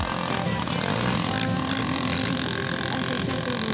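Several quad-bike (ATV) engines running together, their pitch rising and falling as the riders speed up and ease off.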